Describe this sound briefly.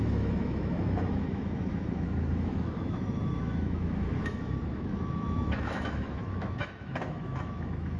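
JCB telehandler's diesel engine running steadily, with several sharp metal clanks from the fork carriage.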